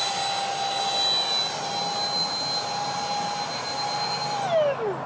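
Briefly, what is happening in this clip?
Freewing Su-35 model jet's electric ducted fans whining steadily at a high pitch.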